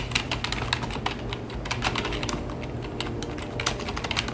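Typing on a computer keyboard: quick, irregular keystrokes entering a file name.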